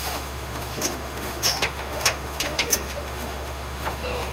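Light clicks and knocks as an all-aluminum radiator is pushed and lined up into its mounts in a car's engine bay. A bird calls faintly near the end.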